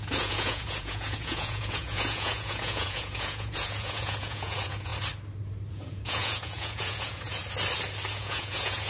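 Aluminium foil crinkling and rustling as hands press and crimp it down over a baking dish to seal it, the crackling stopping briefly twice.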